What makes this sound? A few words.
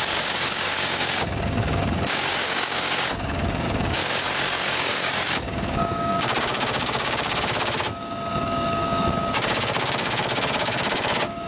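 machine gun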